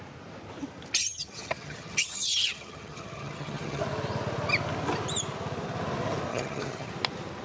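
Long-tailed macaque calls: two short, harsh screeches about a second apart, then a few brief high squeaks a couple of seconds later, while a low rumble swells in the background.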